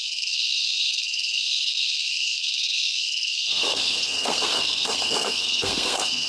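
Crickets chirring in a faint, steady high trill. About three and a half seconds in, a few footsteps approach.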